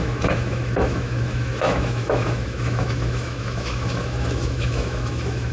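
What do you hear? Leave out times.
Wooden spoon stirring and mashing boiled potatoes in a metal pot.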